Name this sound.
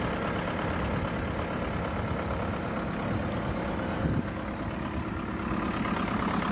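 tractor engine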